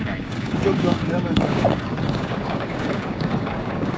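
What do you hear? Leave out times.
A vehicle driving over a rough gravel road, heard from inside the cabin: a steady rumble of engine and tyres.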